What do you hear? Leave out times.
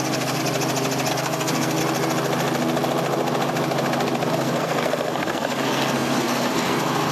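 Robinson R44 helicopter's piston engine and two-bladed rotor running on the pad.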